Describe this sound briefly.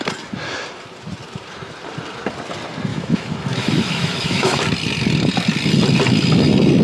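BMX bike rolling over rough concrete.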